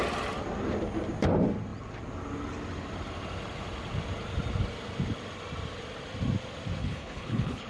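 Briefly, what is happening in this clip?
Toyota Corolla Altis sedan with its engine idling steadily, under a scattering of sharp knocks and clicks.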